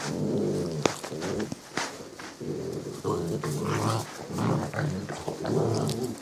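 Adult Samoyed dog vocalising at close range: three long, low-pitched vocalisations follow one another with short breaks. Two sharp clicks come about one and two seconds in.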